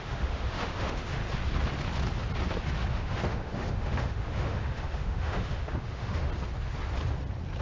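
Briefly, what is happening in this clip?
Wind buffeting the microphone of a bow-mounted camera on a small catamaran under sail, with water rushing past the hulls and irregular crackles throughout.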